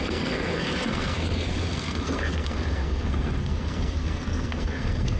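Mountain bike rolling along a dirt singletrack: steady tyre and riding noise with a low rumble underneath and scattered small clicks and rattles from the bike.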